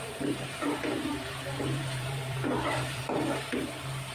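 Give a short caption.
Prawns and sliced onions sizzling in oil in a kadai while a metal spoon stirs them, scraping and knocking irregularly against the pan. A steady low hum runs underneath.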